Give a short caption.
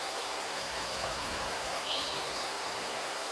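Steady, high, rapidly pulsing trill of an insect.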